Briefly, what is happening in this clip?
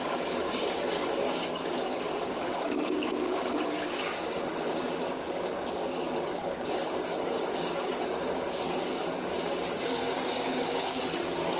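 A 2004 Mansfield Alto toilet flushing: water rushes into and swirls down the bowl.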